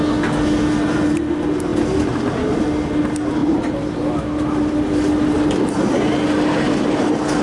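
Paris Métro line 8 train, MF 77 stock, moving out of a station into the tunnel: a steady hum over the running noise of steel wheels on rail, with scattered clicks and knocks.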